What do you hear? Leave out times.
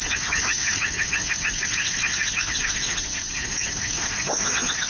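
Chorus of insects.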